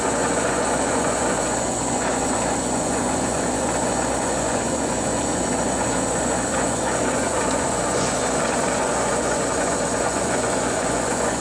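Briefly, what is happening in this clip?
Steady hiss of a National glassworking bench torch burning with a number 2 tip.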